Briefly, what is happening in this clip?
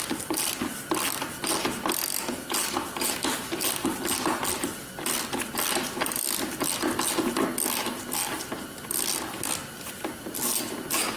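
Ratchet wrench clicking in quick runs as a 10 mm side-panel bolt is worked loose.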